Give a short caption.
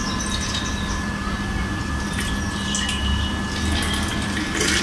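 Water trickling and dripping as it runs through a small water flowmeter and into a bottle, fairly faint.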